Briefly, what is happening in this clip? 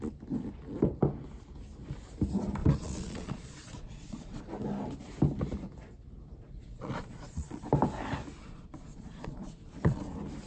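A rigid cardboard box being handled and turned over on a wooden tabletop: fingers rubbing and sliding on the card, with several sharp knocks and taps as the box meets the table.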